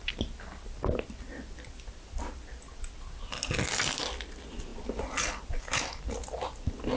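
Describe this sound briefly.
Close-up eating of Portuguese egg tarts: repeated bites into the flaky puff-pastry shell and chewing, a steady run of small crisp crunches and crackles.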